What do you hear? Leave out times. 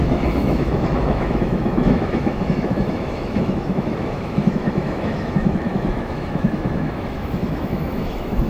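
Freight train passing.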